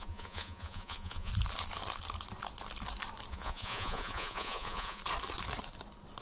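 Hands crinkling and tearing open the wrapper of a Panini Gridiron Kings football card pack: a run of dry crackles and rips, loudest about four seconds in and again about five and a half seconds in.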